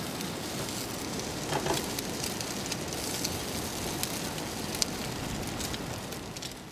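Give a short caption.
Bacon sizzling in a frying pan on a camp stove: a steady hiss with scattered pops and the clicks of metal tongs against the pan.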